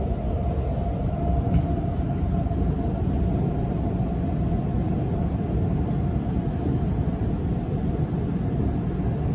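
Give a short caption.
Guangzhou Metro Line 22 train running at speed, heard from inside the car.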